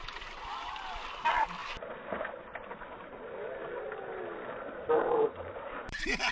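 People's voices mixed with water splashing around men wading in shallow sea water. The sound turns dull and muffled about two seconds in and brightens again near the end.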